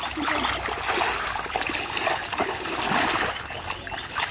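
Shallow muddy water sloshing and splashing as people wade in it and grope through it by hand.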